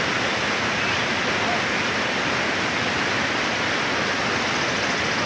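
Small mountain waterfall cascading over rocks: a steady rushing of water.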